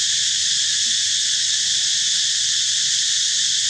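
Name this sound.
insects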